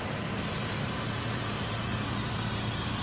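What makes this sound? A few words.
engine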